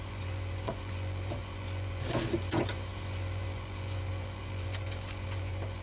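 Small clicks and knocks of a scalpel and hands working at a pheasant carcass, with a short cluster of louder handling knocks about two seconds in, over a steady low hum.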